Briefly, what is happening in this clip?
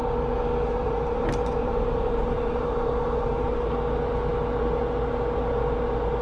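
Steady machine hum of electrical bench equipment, with one constant mid-pitched tone and a few faint ticks now and then.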